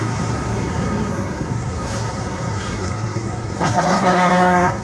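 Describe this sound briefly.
Steady engine and road noise from inside a moving vehicle on a highway.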